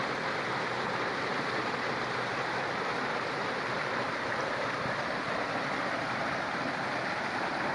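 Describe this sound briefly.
Man-made rock waterfall: water pouring over a short drop and splashing into a pool below, a steady, unchanging rush of falling water.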